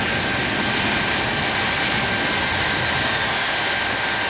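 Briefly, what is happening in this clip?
Rolls-Royce Spey turbofan engines of a Hawker Siddeley Nimrod running steadily on the ground: a loud jet rush with high, steady whining tones.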